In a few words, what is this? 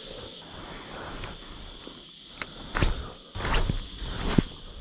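insects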